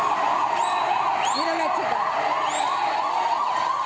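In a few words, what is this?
siren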